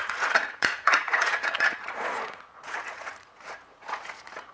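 Irregular clicks and scrapes of hard plastic being handled: a GoPro Hero 4 waterproof housing having its back door swapped for the fully waterproof deep-dive door.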